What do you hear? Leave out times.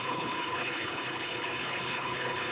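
Stationary woodworking machine running steadily and cutting a rough hardwood board.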